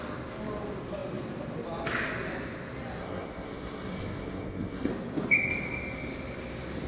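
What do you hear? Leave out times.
Ice hockey game sounds in an indoor rink: steady arena noise and spectator chatter.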